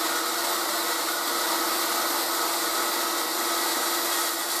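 Portable band saw running steadily while its blade cuts through a strip of stainless steel.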